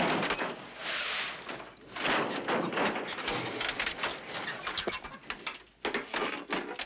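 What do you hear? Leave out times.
A Cadillac's body being smashed and torn apart: a long run of metal bangs, crunches and slams in irregular bursts.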